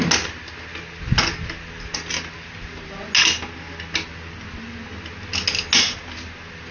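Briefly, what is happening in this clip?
Small metal bolt parts clicking and clinking as they are handled and fitted by hand: about eight short, sharp clicks at uneven intervals.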